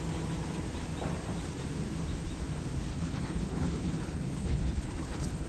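Steady low drone of distant construction machinery working on an earthmoving site, with a few faint, short, high chirps scattered over it.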